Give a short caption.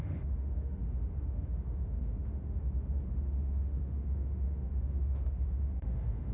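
Steady low rumble of a Shinkansen passenger cabin with the train running at speed.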